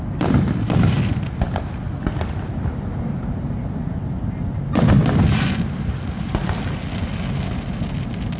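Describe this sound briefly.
Aerial fireworks going off in a steady run of shell bursts.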